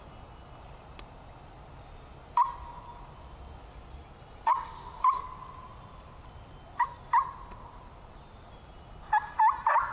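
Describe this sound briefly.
Turkey yelping.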